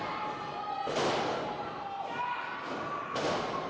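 Two heavy thuds on a wrestling ring, about two seconds apart, over shouting voices.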